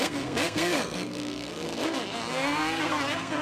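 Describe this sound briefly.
Quad ATV and side-by-side UTV engines at a drag-strip start line: quick throttle blips.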